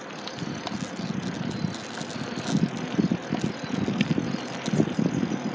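Low, uneven rumble of wheels rolling over asphalt, louder from about half a second in.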